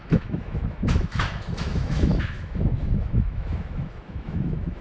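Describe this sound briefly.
Wind gusting on the microphone, with crunching and clinking of loose slate stones underfoot as someone scrambles over rocks.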